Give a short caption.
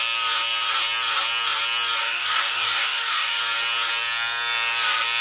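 Electric hair clippers running and cutting hair: a steady buzz whose texture flickers unevenly as the blades pass through the hair.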